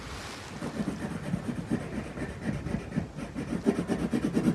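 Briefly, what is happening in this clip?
Coloured pencil scratching faintly on paper in quick back-and-forth shading strokes, with a couple of brief pauses.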